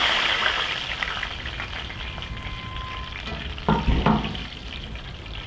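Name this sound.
frying food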